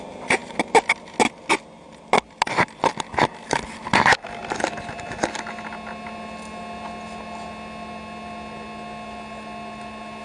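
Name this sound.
camera handling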